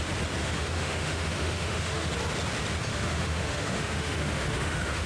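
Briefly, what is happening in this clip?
Freight cars of a mixed manifest train (boxcars, covered hoppers and tank cars) rolling past: a steady low rumble of steel wheels on the rails.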